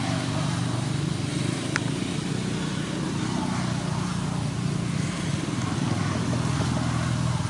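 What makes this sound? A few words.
vehicle engine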